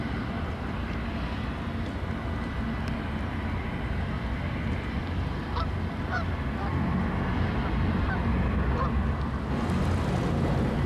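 Steady low rumble of a loaded tanker and its escorting tugboats underway, mixed with wind on the microphone. A few short bird calls come about halfway through.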